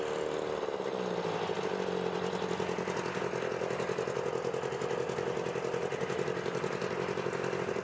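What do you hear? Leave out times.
A 1986 Evinrude 4 hp Yachtwin two-stroke twin outboard runs with its lower unit in a tub of water.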